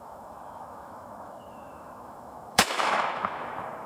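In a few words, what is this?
pistol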